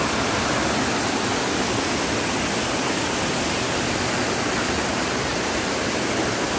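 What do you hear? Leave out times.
Small waterfall pouring over a rock ledge into a pool: a steady, unbroken rush of falling and churning water.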